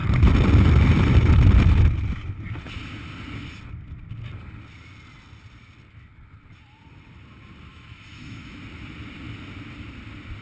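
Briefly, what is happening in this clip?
Freefall wind rushing hard over a skydiver's helmet camera.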